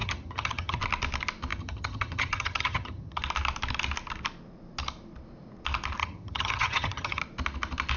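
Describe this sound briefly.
Typing on a Glorious GMMK2 65% mechanical keyboard with pre-lubricated Glorious Fox linear switches.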